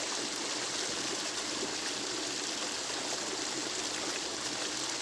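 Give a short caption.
Water pouring steadily over a low concrete weir into a churning, foaming pool.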